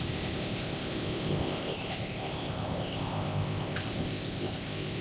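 Steady industrial machinery noise with a low steady hum, from a CNC steel-beam drilling line running in the workshop.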